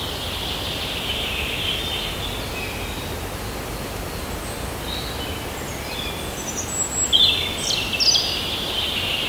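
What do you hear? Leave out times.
Forest birds singing.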